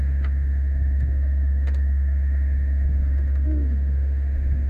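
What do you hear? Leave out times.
An aerial ladder fire truck's diesel engine running steadily as a loud low drone, with clicks and knocks of hands and boots on its metal turntable and rails.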